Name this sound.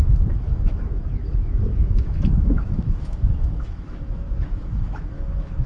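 wind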